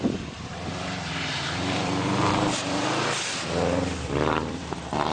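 Subaru Impreza rally car's flat-four engine revving hard as the car drives past close by on snow, its pitch rising and falling with throttle and gear changes and climbing again near the end. A few sharp cracks come in the first half-second.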